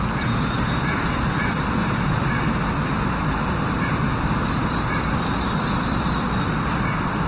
Voie Camillien-Houde, Montréal, QC, Canada - Forest, cicadas and birds
Mont Royal park, Zoom MH-6 and Nw-410 Stereo XY